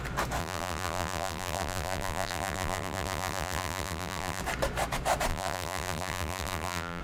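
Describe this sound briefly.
Hand sanding of foam.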